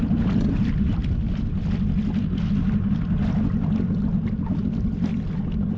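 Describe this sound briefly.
Small two-stroke outboard motor driving a dinghy at a steady cruising speed, mixed with water rush and wind on the microphone.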